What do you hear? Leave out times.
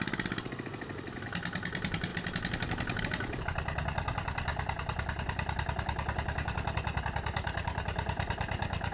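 Single-cylinder diesel engine of a two-wheel walking tractor running under load as it drags a loaded trailer through mud, with a steady, rapid putt-putt of firing strokes.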